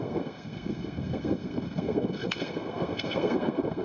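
A single sharp crack of a wooden bat hitting a baseball, about two and a half seconds in, over steady low background noise.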